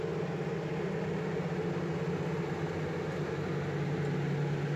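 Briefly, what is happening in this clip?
A passenger train of double-deck coaches hauled by a CFR Class 40 electric locomotive rolls past with a steady rumble.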